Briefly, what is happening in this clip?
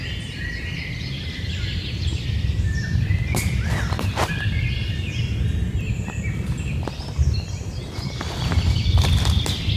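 Woodland ambience: songbirds calling and singing over a steady low rumble.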